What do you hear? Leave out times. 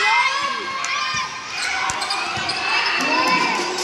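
Basketball dribbled on an indoor hardwood-style court, with short high squeaks of sneakers on the floor as the players move, under the voices of the crowd in a large hall.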